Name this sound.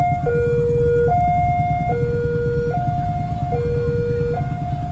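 crossing alarm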